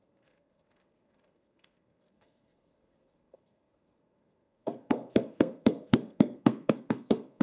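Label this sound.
rasp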